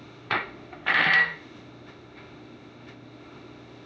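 Small glass prep bowls clinking as one is set down: a single sharp clink about half a second in, then a short clatter of several quick clinks around a second in, with a ringing tone.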